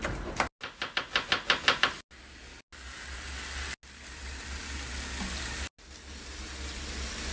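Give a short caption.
Knife chopping tomatoes on a plastic cutting board.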